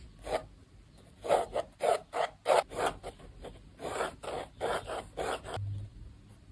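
Mechanical pencil with 2B lead scratching across sketchbook paper in about a dozen short, quick sketching strokes, with a brief pause midway.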